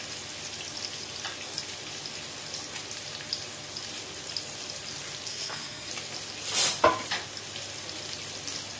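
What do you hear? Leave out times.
Onion and tomato masala with boiled eggs frying in a granite-coated nonstick pan, a steady sizzle throughout. A flat spatula stirs it, scraping and knocking against the pan.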